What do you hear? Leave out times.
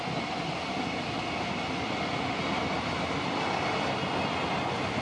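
A long JR Freight container train's wagons rolling past on the rails: a steady, loud rumble of wheels on track with a faint high ringing note over it.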